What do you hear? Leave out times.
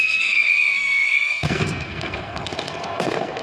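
Fireworks display.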